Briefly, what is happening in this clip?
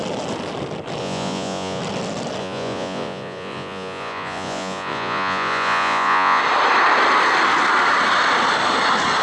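Twin jet engines of an Airbus A330 airliner at takeoff power as it lifts off and climbs away.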